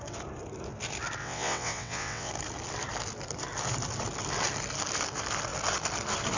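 Thin white wrapping paper crinkling and rustling as it is folded and rolled around a shawarma wrap. It starts about a third of half a second in as a dense rustle full of small crackles.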